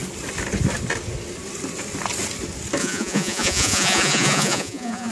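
Dry grass and bramble stems rustling and crackling as they are pushed through and crushed underfoot and under small wheels, with a louder swell of rustling about three and a half seconds in.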